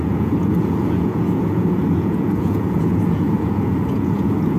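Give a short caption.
Boeing 737-800 cabin noise while taxiing: a steady low rumble from the CFM56 engines at taxi power and the aircraft rolling along the taxiway.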